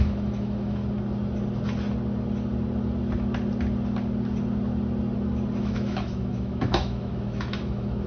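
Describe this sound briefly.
Small kitchen knife clicking now and then as strawberries are topped and cut over a plastic clamshell, with sharp taps at uneven intervals. A steady low electrical hum runs underneath.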